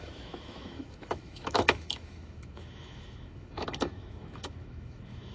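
A few short, light clicks and rattles of fishing tackle being handled: metal pliers and jigs knocking against an open plastic tackle box, a cluster about one and a half seconds in and another about three and a half seconds in, over a faint steady low hum.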